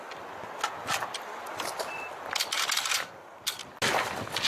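Scattered sharp clicks and knocks, with a quick cluster a little past halfway and a louder rattle near the end.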